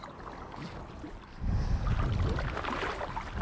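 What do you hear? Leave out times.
Wind buffeting the microphone outdoors.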